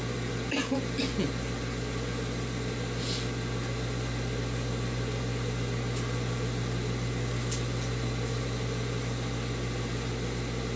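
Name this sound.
sewing machine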